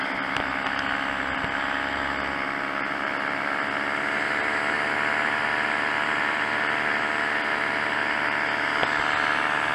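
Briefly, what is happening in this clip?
Tandem paramotor engine and propeller running steadily in flight, its pitch drifting slightly up and down.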